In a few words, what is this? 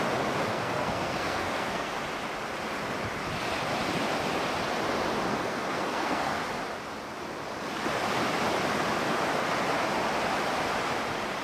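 ocean waves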